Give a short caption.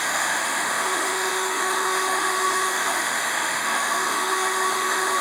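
Belt sander running steadily with a constant whine while a pine 2x4 block is sanded against its upright belt.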